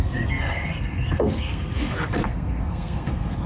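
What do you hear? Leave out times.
Timber wall plate being pressed and shifted by hand into its mortar bed on top of a blockwork wall: a few knocks and scrapes.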